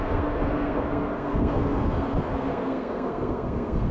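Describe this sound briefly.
Wind rushing over the microphone of a moving electric personal vehicle.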